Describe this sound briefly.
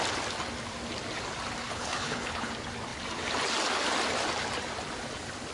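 Waves washing onto the riverbank.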